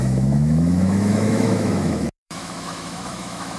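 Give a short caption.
Toyota Land Cruiser 4x4 engine working under load in mud, its pitch rising and falling as the throttle is opened and eased.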